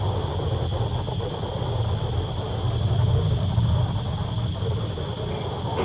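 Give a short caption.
Insects, likely crickets, chirring in a steady high-pitched tone over a low, wavering background hum.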